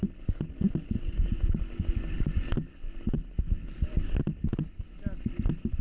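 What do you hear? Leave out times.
A small motorbike riding over a rough dirt track: a constant stream of knocks and rattles from the bumps over a low rumble of wind on the microphone and the engine.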